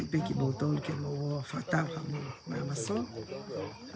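A woman talking, with a steady high-pitched chirring of night insects in the background.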